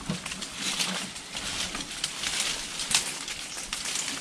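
Leaves and branches rustling, with scattered sharp crackles of twigs, as the tree canopy is disturbed.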